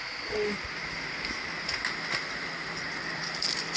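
Handling noise: scattered light clicks and knocks as an item is taken off a wall shelf and the phone is carried, with a cluster of sharper clicks near the end. A short low falling tone is heard about half a second in, over a steady background hum.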